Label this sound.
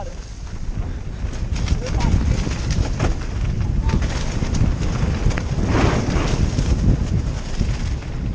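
bike ride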